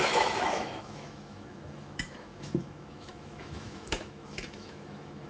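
Cutlery working on a plate as food is laid out: a scraping rustle lasting about a second, then three light clicks of a fork against the plate.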